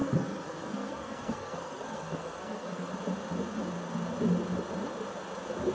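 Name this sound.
scuba bubbles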